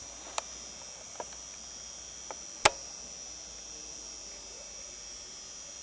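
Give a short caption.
A steady, high-pitched chorus of crickets in an evening meadow.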